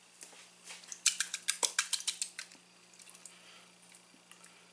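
Metal utensil clinking against a stainless steel cooking pot while chicken, condensed soup and noodles are mixed. A quick run of about eight clinks starts a second in and lasts about a second and a half, with one heavier knock in the middle, then a few light ticks.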